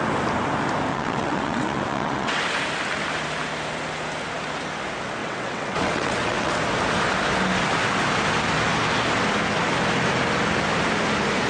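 Street ambience of traffic on wet, slushy roads: a steady hiss of tyres and engines with a faint low engine hum, changing abruptly twice, about two and a half and six seconds in.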